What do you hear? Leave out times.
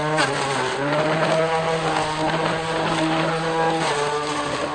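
Battery-powered string trimmer with metal cutting blades running under load in tall grass. Its electric motor whines steadily, and the pitch dips and recovers again and again as the motor bogs down in the higher growth.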